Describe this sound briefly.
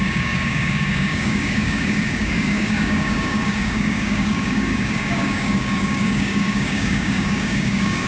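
Rice mill machinery running: a loud, steady mechanical din with a constant low drone and a thinner high whine over it.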